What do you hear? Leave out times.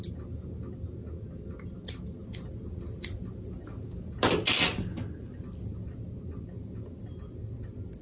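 Small fly-tying scissors snipping off the excess wing-case material at the vise: a few faint, sharp clicks.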